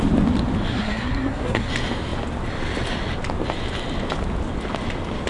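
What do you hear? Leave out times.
Footsteps on pavement, irregular, over a steady low rumble of city traffic.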